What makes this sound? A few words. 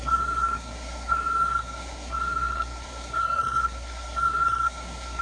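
motion alarm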